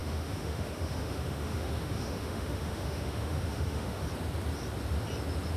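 Insects chirping faintly in the undergrowth, a high broken trill in short pulses over a steady outdoor hiss and low rumble.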